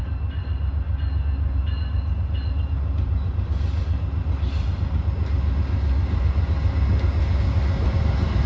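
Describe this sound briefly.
VIA Rail GE P42DC diesel locomotive hauling a passenger train toward and past the listener.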